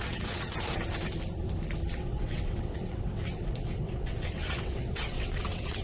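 Small plastic bags of diamond painting drills crinkling and rustling quietly and irregularly as they are handled and sorted.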